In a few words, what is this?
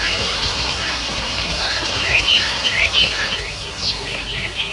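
water splashing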